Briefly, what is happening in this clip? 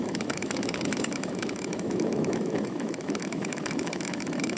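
Bicycle rolling along a city street, recorded from the bike.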